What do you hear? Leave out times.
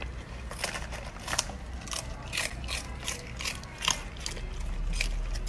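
Golden retriever puppy chewing napa cabbage leaves.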